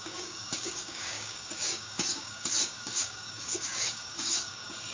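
Soaked basmati rice sliding out of a tipped pot into a pan of boiling water, in short, irregular hissing pours.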